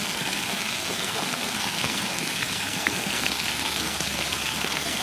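Steady rush of running and splashing water from spray jets falling into a hot-spring pool.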